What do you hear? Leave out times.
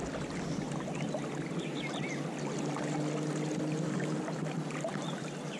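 River current swirling and lapping around a wading angler, with scattered small ticks and clicks.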